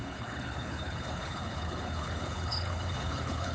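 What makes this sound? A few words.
diesel locomotive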